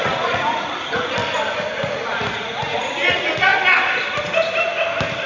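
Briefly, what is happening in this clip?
A basketball bouncing on a hard court, with repeated short thuds, under the voices of players calling to one another.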